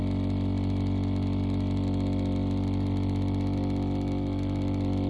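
Small vortex mixer's motor running with a steady hum, shaking a bottle of thick metallic paint held pressed down on its cup.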